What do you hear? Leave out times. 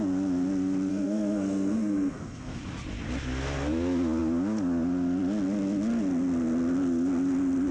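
KTM 250 SX-F four-stroke single-cylinder dirt bike engine under hard riding, its pitch rising and falling over and over as the throttle is opened and closed.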